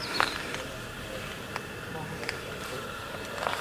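Steady wind rushing over the camera microphone, with a few faint clicks.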